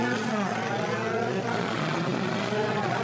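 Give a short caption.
Tuned two-stroke racing scooter engines revving hard, several at once, their pitch sweeping up and falling again over and over.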